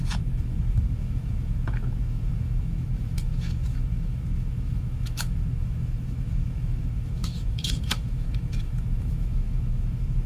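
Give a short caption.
Cut paper collage pieces being lifted and pressed down as they are glued in place: scattered brief crinkles and taps of paper, over a steady low hum.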